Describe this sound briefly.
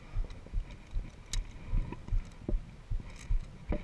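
Via ferrata climbing gear in use: carabiners clicking and scraping along the steel safety cable, with irregular sharp clicks and knocks and a few short rasping scrapes over a constant low rumble of handling noise on a body-worn camera.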